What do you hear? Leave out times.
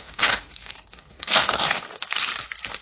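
A foil trading-card pack being torn open and crinkled by hand.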